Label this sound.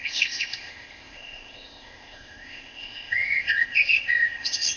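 songbird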